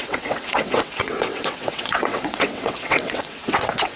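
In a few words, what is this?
eating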